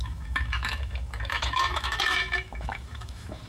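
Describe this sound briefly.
A person drinking from an insulated water bottle.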